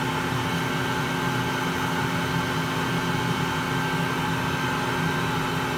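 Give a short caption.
Bee vacuum running steadily as its corrugated hose sucks honey bees off the comb, a constant motor drone with a steady whine.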